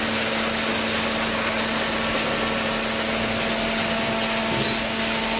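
Horizontal hydraulic baler for corrugated cardboard running: a steady machine noise with a constant hum.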